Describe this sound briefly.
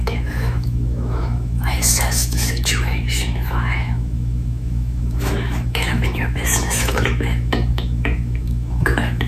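A woman whispering softly, in breathy phrases with pauses between them.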